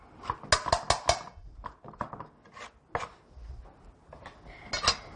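Chef's knife mincing onion on a wooden cutting board in irregular knocks, with a quick run of strokes about half a second in, mixed with clinks of a potato masher mashing avocado in a metal bowl.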